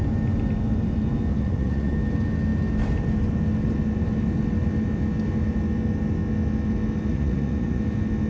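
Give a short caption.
Airbus A330-300 turbofan engines at takeoff thrust, heard from inside the cabin over the wing during the takeoff roll and lift-off: a loud, steady rush with deep rumble and a few steady whining tones.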